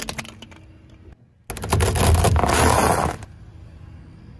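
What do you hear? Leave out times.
Car tyre rolling over and crushing brittle objects on asphalt.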